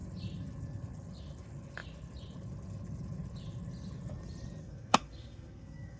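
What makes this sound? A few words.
spoon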